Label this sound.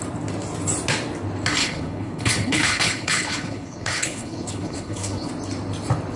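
cutlery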